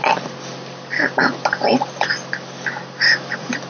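A person's faint, short vocal and mouth noises: a scatter of brief nasal grunts and clicks.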